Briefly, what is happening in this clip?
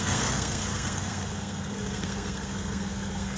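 Heavy diesel engines running steadily: a dump truck driving through mud close by, with a Hitachi crawler excavator working.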